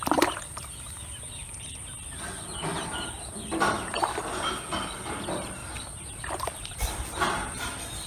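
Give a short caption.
A group of ducklings peeping while swimming and dabbling in a plastic basin of water, with a few sharp splashes or knocks.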